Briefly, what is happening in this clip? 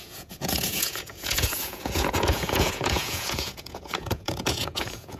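A sheet of grid paper being lifted and bent, crinkling and rustling, with loose green scatter material sliding and pattering across it as the excess is funnelled off.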